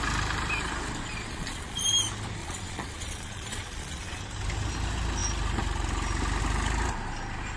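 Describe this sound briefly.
Diesel tractor engines running as the tractors drive across the site.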